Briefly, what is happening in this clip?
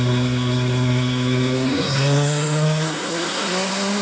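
Turbocharged VW 07K 2.5-litre inline five-cylinder (Garrett G25-660 turbo) on a chassis dyno pull at about 20 psi boost.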